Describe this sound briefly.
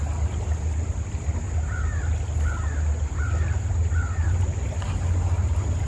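Shallow creek water running steadily over a riffle.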